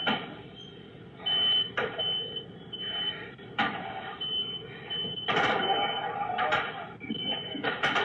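Smoke alarm beeping in repeated groups of three short, high beeps, the temporal-three fire-alarm pattern. Several sharp pops break in between, from ammunition going off in the burning garage.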